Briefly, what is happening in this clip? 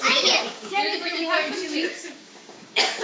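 Indistinct voices of children and adults talking at a party table.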